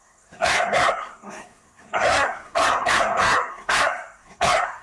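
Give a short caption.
Small dog barking loudly and repeatedly in quick bursts of two to five barks with short pauses.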